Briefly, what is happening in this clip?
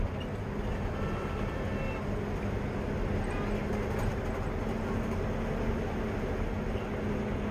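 A road vehicle on the move.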